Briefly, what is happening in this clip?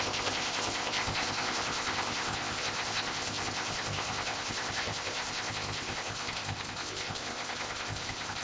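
Multi-point wire mesh spot welding machine running with its automatic cross wire feeder: a loud, continuous rapid clatter over a steady low hum.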